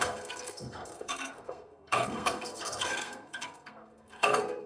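Steel plate and vertical plate-lifting clamp clanking and scraping as a hoist lifts the plate off the floor in a trial lift. There are several separate metallic clanks, and the last, about four and a half seconds in, leaves the steel ringing.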